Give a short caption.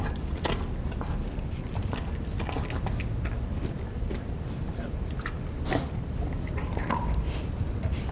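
A pitbull–German shepherd mix gnawing a frozen raw pig's foot: irregular crunching and cracking bites on hard frozen bone and skin. A few sharper cracks stand out.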